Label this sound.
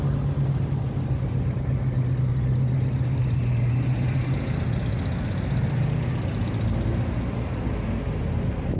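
car engine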